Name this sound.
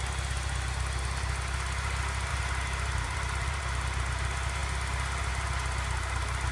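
car engine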